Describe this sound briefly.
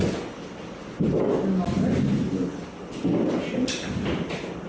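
Indistinct voices in a large hall, with two sharp knocks.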